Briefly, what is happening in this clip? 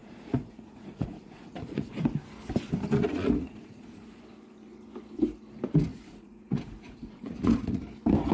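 Cardboard packaging being handled as a boxed camera is pulled out of a shipping carton.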